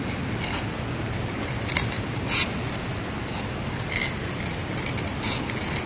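Small craft scissors faintly snipping through paper in short, irregular cuts, about one every second, while a stamped dolphin is cut out along its outline.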